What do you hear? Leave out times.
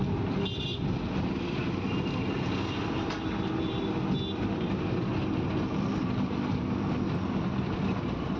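Auto rickshaw running through traffic, heard from inside its open cabin: a steady engine drone with road noise.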